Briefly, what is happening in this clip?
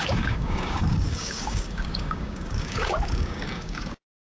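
Water sloshing and splashing right at the microphone.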